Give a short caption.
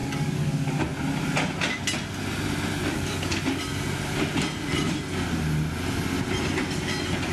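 CAT 320D hydraulic excavator's six-cylinder C6.4 diesel engine running steadily under working load as the machine swings and digs, with scattered metallic clanks and knocks from the bucket and its load.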